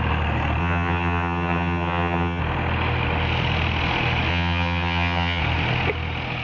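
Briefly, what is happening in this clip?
Diesel farm tractor engines running steadily under load while pulling rear levelling blades through sandy soil.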